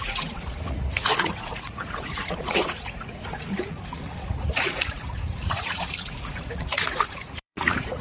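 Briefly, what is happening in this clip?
Lake water splashing and trickling against a small boat.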